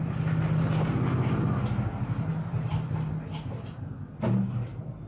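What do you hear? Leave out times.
A cloth rubbing over a whiteboard as it is wiped clean.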